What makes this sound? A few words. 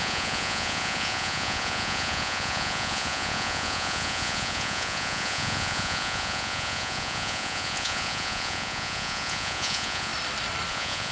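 tractor engine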